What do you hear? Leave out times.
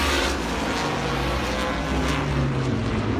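Winged super sprint cars racing around a short paved oval. Their engines rise in pitch on the straights and fall back into the turns, and the pack swells past several times.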